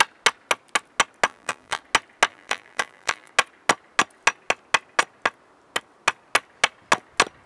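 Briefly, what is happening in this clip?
Axe chopping a small piece of wood held upright on a chopping stump.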